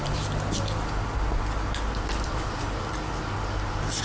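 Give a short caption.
A few light clicks from a card and marker pen being handled.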